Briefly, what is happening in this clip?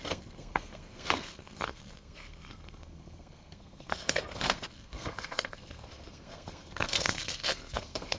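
Paper catalog pages and flyers rustling and crinkling as they are handled and turned, in several irregular bouts.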